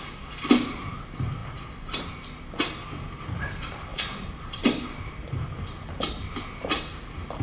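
Isolated drum track from a dance-orchestra recording played on its own, sounding clear: a sharp drum hit about every three-quarters of a second with softer low beats between, keeping a steady dance tempo. This is the beat that sets the dancers' timing.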